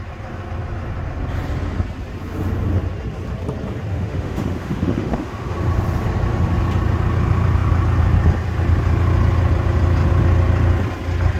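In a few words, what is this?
excavator engine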